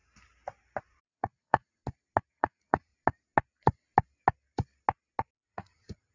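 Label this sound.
mortar and pestle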